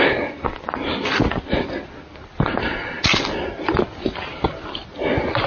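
A hiker's footsteps scuffing and crunching irregularly on bare rock and dry leaf litter, with a couple of sharp breaths, the loudest about three seconds in.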